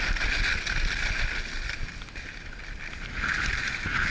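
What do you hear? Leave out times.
Skis carving turns on firm snow.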